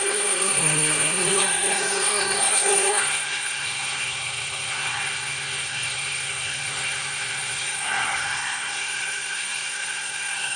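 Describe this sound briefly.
BMG-1325M CNC router spindle milling an aluminium plate: a steady high whine.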